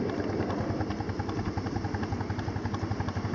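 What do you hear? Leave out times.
Miniature live-steam locomotive running, its exhaust chuffing in a rapid, steady beat, heard close up from the engine itself.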